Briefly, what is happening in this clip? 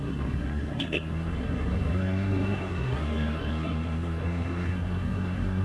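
Bajaj Pulsar N160's single-cylinder engine pulling through the gears.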